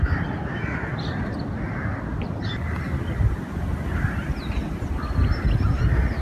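Birds calling repeatedly outdoors: harsh, cawing calls recurring every second or so, with a few thin high chirps, over a low rumble.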